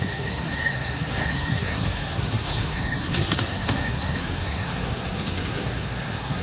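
Near-quiet outdoor background with a low rumble and a faint steady high whine. About one and a half to three and a half seconds in, a handful of faint dry clicks and crackles as a cat pounces through dry leaves and soil.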